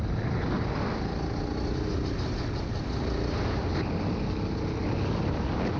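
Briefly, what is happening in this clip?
Go-kart engine heard from the driver's seat at racing speed, over heavy wind buffeting on the microphone.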